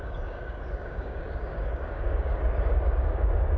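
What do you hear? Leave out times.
Twin-engine jet airliner rolling out after touchdown.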